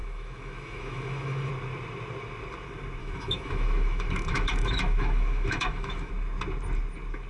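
Jeep driving slowly over a rocky dirt trail, heard from a camera on its front bumper: a steady low rumble, with a run of knocks and clunks from about three and a half to six seconds in as it jolts over rough ground.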